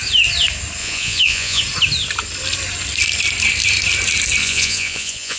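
A chick peeping in short, high notes that fall in pitch, about three a second, then water poured from a cup splashing over a plucked chicken and onto the ground about three seconds in, with a couple of sharp clicks near the end.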